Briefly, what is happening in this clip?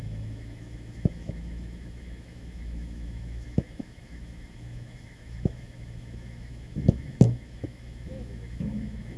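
Steady low wind rumble on the microphone, broken by a scattered handful of short sharp knocks.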